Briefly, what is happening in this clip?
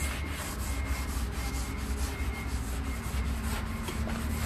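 Oil finish being rubbed by hand into the surface of a Japanese elm slab.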